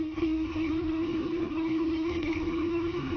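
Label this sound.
motorcycle engine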